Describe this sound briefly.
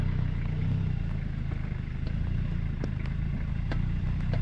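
Toyota Hilux LN109 diesel engine running under load as the pickup crawls over rough, rocky ground, with scattered clicks of stones under the tyres.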